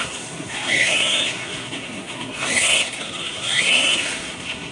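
Electric RC truck motor whining in three bursts of throttle, its pitch rising and falling each time.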